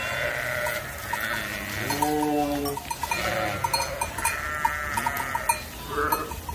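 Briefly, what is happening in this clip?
A flock of sheep bleating, many calls overlapping one another.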